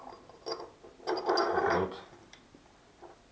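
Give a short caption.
Small metallic clicks and scraping of a gasket and a small fitting being handled and pressed into a brass espresso-machine pipe fitting by hand.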